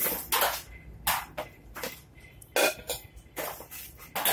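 Metal pots knocking and clattering as they are handled and set down on the floor, a series of short clanks with one louder clank about three seconds in.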